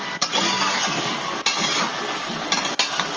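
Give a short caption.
A metal spatula stirs and scrapes through chicken feet, chicken skin and potatoes frying in masala in a metal karai. There are repeated scrapes and clicks against the pan over a steady sizzle.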